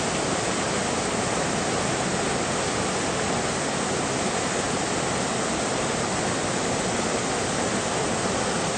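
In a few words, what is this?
waterfall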